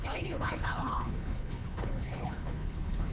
台北第一果菜市場, Wanhua Dist., Taipei City - Walking in the wholesale market
Walking in the traditional market, Traffic sound, Vegetables and fruits wholesale market
Taipei City, Taiwan, 6 May 2017